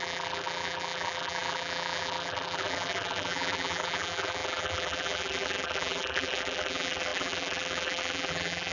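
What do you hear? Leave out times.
Microcosm M12 single-cylinder model gasoline engine running steadily with a rapid firing beat.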